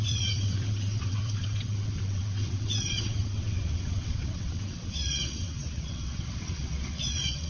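A short, high, mewing animal call, most likely a bird, repeated about every two and a half seconds, over a steady low rumble.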